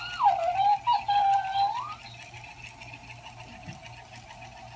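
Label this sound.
talking toy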